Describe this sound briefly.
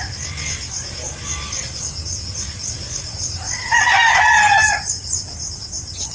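Chickens calling again and again.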